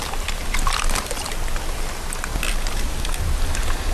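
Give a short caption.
Water trickling and lapping at the river's edge over a steady low rumble, with a few light clicks and ticks scattered through it.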